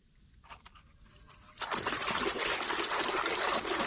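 A hand swishing and churning through a basin of muddy water. It is quiet at first, then from about two seconds in comes steady, loud sloshing and splashing.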